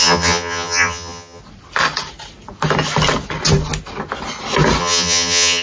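Fingers pressing and rubbing masking tape down onto a small wooden card case, with irregular short rubbing scratches and a few light knocks of the wood against the workbench.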